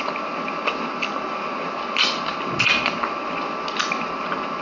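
A person eating with his hands: a few short, sharp chewing smacks and clicks, the two loudest about two and three seconds in, over a steady faint hum.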